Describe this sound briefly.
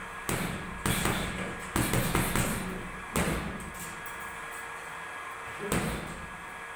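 Boxing gloves punching a hanging heavy punching bag.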